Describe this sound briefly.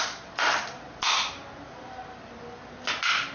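Plastic water bottle crackling and crunching as it is stepped on and crushed under block-heeled pumps, with heels clacking on a tiled floor.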